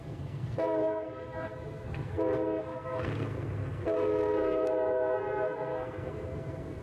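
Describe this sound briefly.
An approaching diesel locomotive sounds its horn in six blasts.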